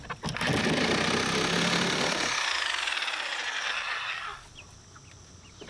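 Reciprocating saw cutting through the wooden siding of a coop wall. It starts about half a second in, runs for about four seconds and then stops.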